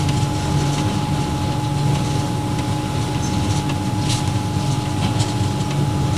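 Steady cab noise of an EMD GF6C electric locomotive rolling slowly: a low rumble with two steady hums held throughout, and a few faint light clicks.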